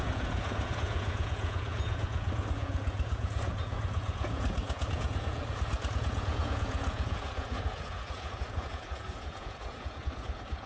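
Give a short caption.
Single-cylinder diesel engine of a công nông three-wheeled farm truck running with rapid, even chugging.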